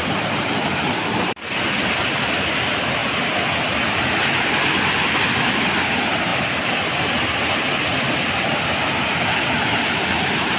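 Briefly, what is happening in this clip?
Waterfall pouring over rock into a pool: a steady, loud rush of falling water.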